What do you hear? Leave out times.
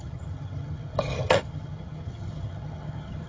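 Soft puffing on a freshly lit tobacco pipe.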